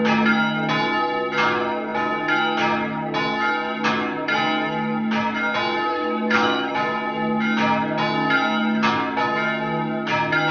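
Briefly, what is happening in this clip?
Three church bells swinging and ringing together, heard up close inside the belfry.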